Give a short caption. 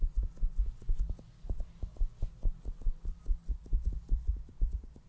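Fingers rubbing and tapping directly on a microphone: a dense run of rapid, close, muffled strokes with deep thuds.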